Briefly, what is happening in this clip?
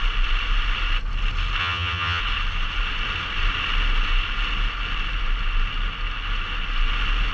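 Wind rushing over a helmet-mounted action camera's microphone as a mountain bike rolls fast over grass, with a steady low rumble and small knocks from the bumps.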